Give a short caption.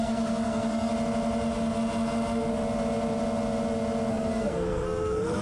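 FPV quadcopter's electric motors and propellers whining at a steady pitch.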